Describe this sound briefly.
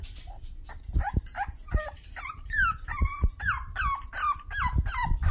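Toy poodle puppies giving many short, high-pitched yips and whines in quick succession, with a few soft knocks between the calls.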